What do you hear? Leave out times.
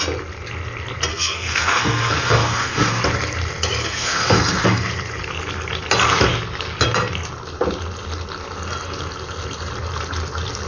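Metal spatula scraping and knocking against a metal pan at irregular intervals while stirring a thick chicken and jackfruit-seed curry, with the curry frying underneath.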